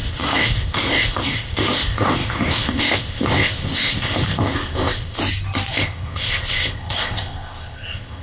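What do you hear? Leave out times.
A wooden spatula scrapes and stirs raw glutinous rice grains around a dry wok as the rice is roasted into khao khua.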